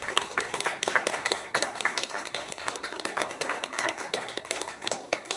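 Applause, many hands clapping together, dying away near the end.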